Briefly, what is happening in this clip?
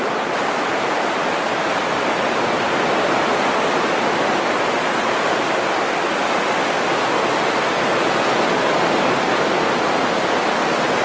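Surf washing onto a sandy beach as a steady rush.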